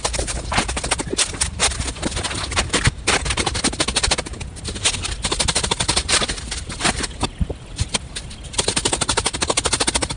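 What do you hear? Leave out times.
A long-handled metal hoe chopping into soil and weeds: repeated sharp strikes with scraping, coming in irregular clusters.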